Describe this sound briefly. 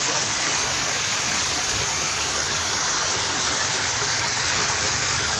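A steady, even rushing noise like running or falling water, with no breaks or strokes.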